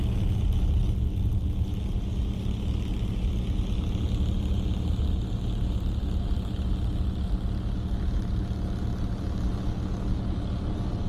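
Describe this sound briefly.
Small boat's outboard motor running steadily at planing speed, one even drone that holds its pitch throughout.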